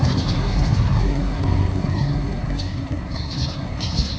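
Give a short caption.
Low traffic hum with small birds chirping now and then.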